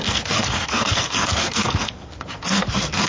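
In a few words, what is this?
hand saw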